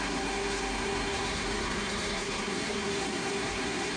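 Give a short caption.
KAIDA 600 bridge saw running, its blade cutting stone slab with a steady mechanical hum.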